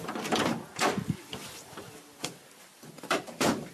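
Knocks and clatters of objects being picked up and moved about, five or six in all, the loudest just after a second in and near the end.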